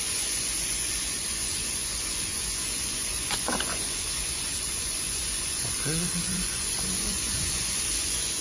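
Steady hiss of a running bottle filling, plugging and capping line, with one sharp clink about three and a half seconds in.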